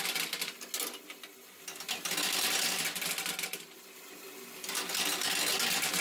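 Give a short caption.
LEGO Technic great ball contraption module, an inverted conveyor belt.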